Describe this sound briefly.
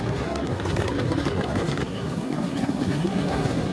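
Hard-shell suitcase wheels rolling over a tiled floor: a steady rumble with light clicks.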